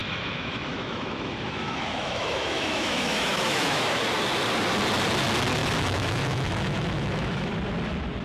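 McDonnell Douglas MD-82 jetliner taking off and passing low overhead. The roar of its rear-mounted Pratt & Whitney JT8D turbofans swells to a peak and drops in pitch as it goes by, then settles into a lower rumble.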